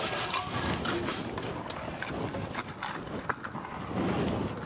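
Dry Maggi instant noodle blocks crackling and crumbling as they are tipped into a pot of boiling vegetable broth, with a few sharp clicks in the middle as a metal ladle knocks against them.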